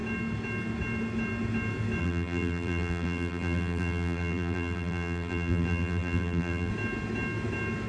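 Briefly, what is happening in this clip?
Heavy iron ore train rolling past.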